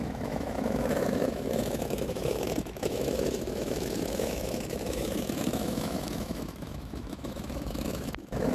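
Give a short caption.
Small wheels of a trolley school bag rolling over a wet asphalt path, a steady rumble.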